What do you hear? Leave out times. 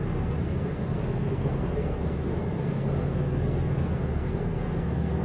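Route bus heard from inside the cabin while running, its diesel engine note changing pitch in steps several times as it accelerates and shifts gear.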